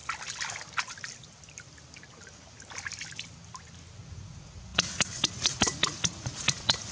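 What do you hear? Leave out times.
Hands rinsing raw fish in a shallow stream: water splashing and dribbling in irregular strokes.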